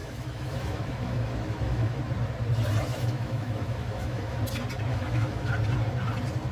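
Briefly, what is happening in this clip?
Dal with tomato and greens sizzling in hot oil in a pressure cooker, with scattered crackles and pops, over a steady low hum.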